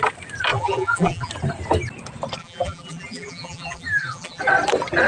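A wet gill net being hauled by hand over the side of a wooden outrigger boat: scattered clicks and knocks as the net and its fittings catch on the hull and rail, with a brief voice-like sound near the end.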